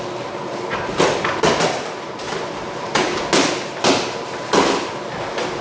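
Boxing gloves smacking as punches land during sparring: about ten sharp, irregular hits, several in quick two- and three-punch runs.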